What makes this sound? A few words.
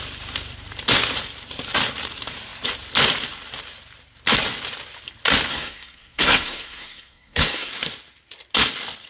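machete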